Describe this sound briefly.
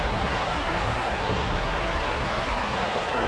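Steady rush of a mountain river's flowing water.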